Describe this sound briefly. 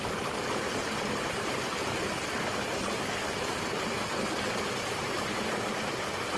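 Steady rush of flowing water, unchanging throughout, with a few faint ticks.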